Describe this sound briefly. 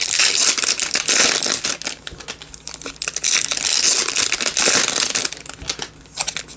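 Foil trading-card packs being torn open and their wrappers crinkled, in repeated bursts of crackling with short pauses between packs.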